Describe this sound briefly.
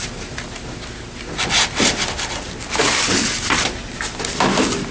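Felt-tip marker rubbing and scratching across a foam board in irregular strokes while circles are traced.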